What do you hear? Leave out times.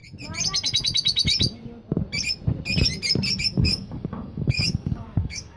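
Lutino peach-faced lovebirds chirping shrilly.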